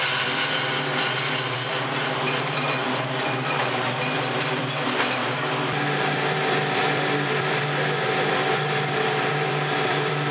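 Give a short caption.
Wirtgen slipform concrete paver running: a steady machine hum from its engine and hydraulics with a constant drone and clatter.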